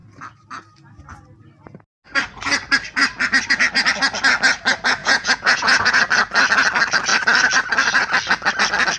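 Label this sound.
duck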